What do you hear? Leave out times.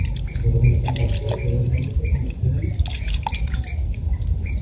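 Small solar-powered fountain's water jet falling into a shallow pond, splashing steadily with many scattered drips and plinks.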